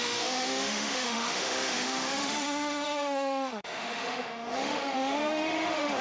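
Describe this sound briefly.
Honda Civic rally car's four-cylinder engine revving hard and changing gear as it passes on a gravel stage, fading as it goes away.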